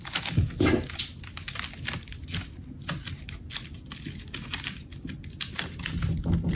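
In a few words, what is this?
aluminium foil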